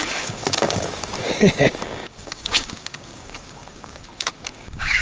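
Water splashing and a few sharp knocks and clicks as a small chub is handled at the side of an inflatable boat, the loudest knock about one and a half seconds in. About four and a half seconds in, a spinning reel starts winding with a steady whirr.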